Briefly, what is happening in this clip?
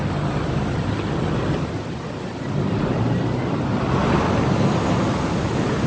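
Water washing and slapping with the steady low drone of a canal taxi boat's engine underneath, and wind on the microphone.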